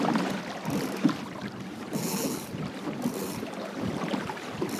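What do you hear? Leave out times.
Water rushing and slapping along the hull of a small plywood sailing dinghy moving at speed, with wind buffeting the microphone.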